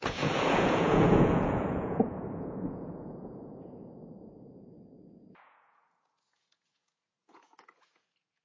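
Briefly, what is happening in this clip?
A single black powder shotgun shot from a 19th-century Sauer & Sohn drilling, heard slowed down.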